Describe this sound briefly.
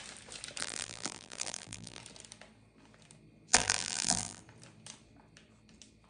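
Plastic wrapping on a pack of dry spaghetti crinkling and tearing as it is opened.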